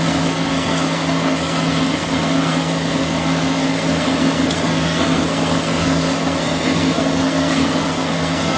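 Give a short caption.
Amada HA-250 automatic horizontal bandsaw running with a steady mechanical hum.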